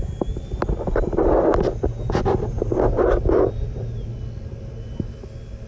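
Radio-controlled F/A-18 model jet flying overhead, its motor a faint high whine that shifts in pitch and climbs near the end, over a steady low rumble. Between about a half and three seconds in, a run of loud, rough crackling bursts and sharp clicks covers it.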